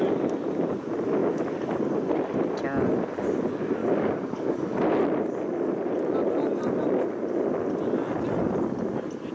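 Indistinct talking and shouting, with wind buffeting the microphone.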